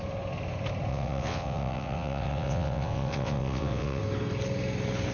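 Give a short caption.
A motor running steadily, a low hum with a steady higher whine, with a few faint clicks.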